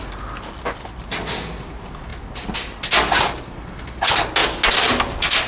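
Airsoft rifle firing in several short bursts of rapid, rattling clicks, the longest bursts a little after halfway and near the end.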